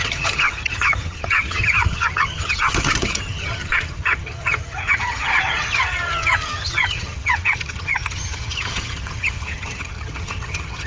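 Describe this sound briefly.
Young white broiler chickens peeping.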